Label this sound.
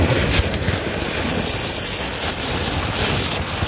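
firework fountain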